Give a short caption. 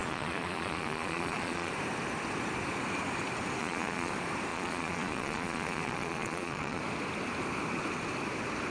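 River rapids rushing over rocks: a steady, even rush of whitewater.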